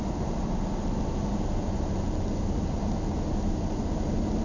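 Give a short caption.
Steady road and engine noise inside a moving car's cabin: a low, even rumble with a faint steady hum.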